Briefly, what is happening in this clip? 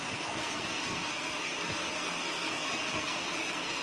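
Band sawmill running steadily.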